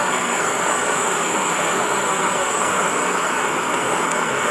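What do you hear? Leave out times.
Vehicle engine idling steadily, with a steady high-pitched whine above it.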